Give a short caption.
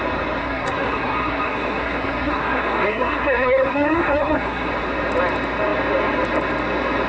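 Galaxy DX2547 AM/SSB CB base station receiving on AM: steady static through its speaker.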